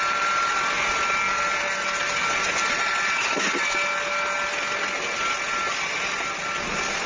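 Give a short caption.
Light tapping and handling noises.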